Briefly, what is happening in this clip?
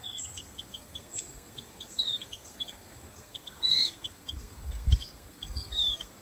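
White-eyes chirping at the nest: a long run of short, high chirps, some quick and twittering. A few low rumbles.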